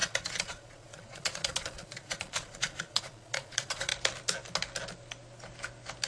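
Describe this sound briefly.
Typing on a computer keyboard: runs of quick keystrokes broken by short pauses, over a steady low hum.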